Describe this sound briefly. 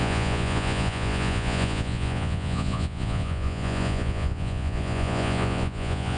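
Sodi RT8 rental go-kart engine running hard under racing load, heard from an onboard camera on the kart, with wind and vibration noise over it. The engine note climbs a few times as the kart accelerates out of corners.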